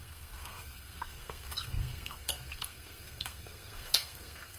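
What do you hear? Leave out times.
Mouth sounds of someone tasting thick vanilla-flavoured double cream from a spoon.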